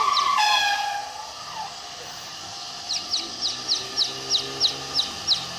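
A hen calling, a drawn-out pitched call in the first second. From about three seconds in, a bird chirps a steady run of short, high, falling notes, about three a second.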